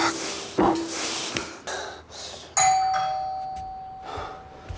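A doorbell rings once, about two and a half seconds in: a single chime tone that starts suddenly and fades away over about two seconds. Earlier, about half a second in, there is a sharp thump, the loudest sound here.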